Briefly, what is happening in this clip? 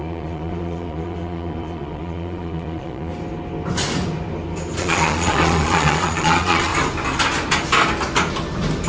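Elevator car's steady hum with a few held tones.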